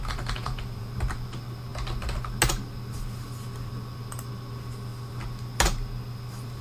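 Typing on a computer keyboard: a run of light key clicks, with two louder strokes about three seconds apart as the Enter key is hit to run each command, over a low steady hum. The sound cuts off near the end.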